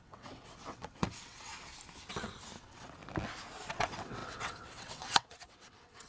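Plastic blister and cardboard backing card of a Matchbox toy car package handled and pried at with the fingers: scattered crinkles and sharp plastic clicks, the loudest about a second in and near the end.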